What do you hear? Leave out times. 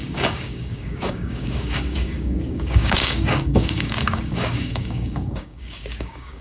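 Hands squishing and kneading thick pink slime, which gives off wet crackling and sharp little pops of trapped air. The first part is louder, over a low rumble.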